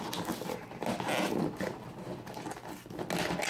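Cardboard mailing box being torn open by hand: ripping and crinkling of the cardboard flap in irregular bursts, loudest about a second in and again near the end.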